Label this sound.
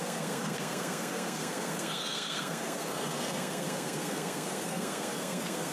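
ambience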